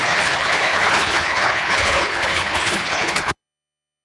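Audience applauding faintly, a steady patter of clapping that cuts off suddenly about three and a half seconds in.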